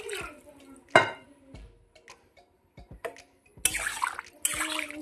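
Water going into a kadai of curry: drips and small splashes, a sharp clink about a second in, and a louder spell of splashing near the end.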